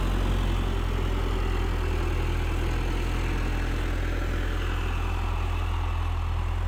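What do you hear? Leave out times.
Perkins diesel engine of an old Massey Ferguson MF50E backhoe running steadily.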